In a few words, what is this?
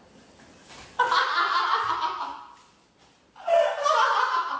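laughter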